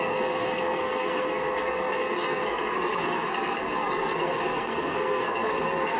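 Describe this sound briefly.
Frumaco fruit-harvesting platform running.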